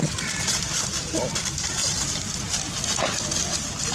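Dry leaf litter crackling and rustling under a walking macaque, with a few short animal calls among the crackles.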